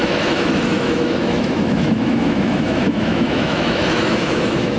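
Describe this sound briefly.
A train running through the station with a steady rumble.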